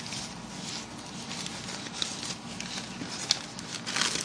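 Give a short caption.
Shredded newspaper packing rustling and crinkling as a hand rummages through it in a cardboard box.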